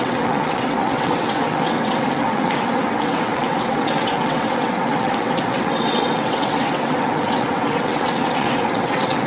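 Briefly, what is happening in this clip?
Water running steadily into a salon hair-washing basin, splashing over hair as it is rinsed.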